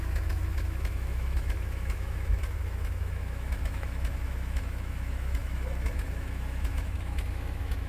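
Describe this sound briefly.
A Mercedes W124 2.3E's four-cylinder M102 engine idles roughly with a terrible misfire, stumbling unevenly. The cause is a faulty fuel pump: system pressure is down to 3.1 bar instead of 5.5.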